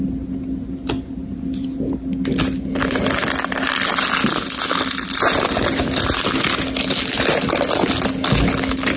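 A foil trading-card pack wrapper being torn open and crinkled by hand. The crinkling starts about two seconds in and keeps going in dense, uneven rustles.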